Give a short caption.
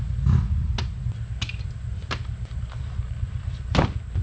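A steady low rumble with several sharp knocks and clicks over it.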